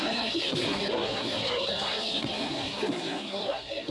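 Many boxed chicks peeping together, a dense unbroken chorus of short high chirps. People's voices and a few knocks from the boxes and baskets being handled sound underneath.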